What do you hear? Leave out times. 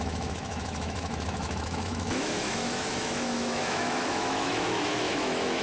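A carbureted drag-racing V8 with a tunnel-ram intake holds a steady rumble on the starting line.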